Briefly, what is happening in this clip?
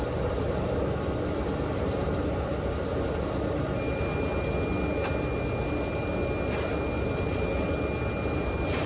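Dexter T900 commercial front-load washer running mid-cycle, a steady low hum and rumble of motor and drum.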